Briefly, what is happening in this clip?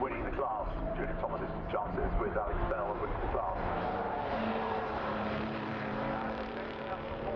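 Historic racing car engines running hard on the circuit, several cars passing one after another, their engine pitch rising and falling as they go by.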